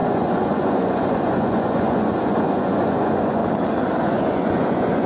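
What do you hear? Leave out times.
Water-jacketed pulse detonation engine fired on LPG and compressed air, running steadily with a continuous dense roar and no breaks.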